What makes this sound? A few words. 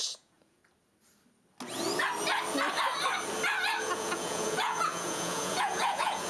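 vacuum cleaner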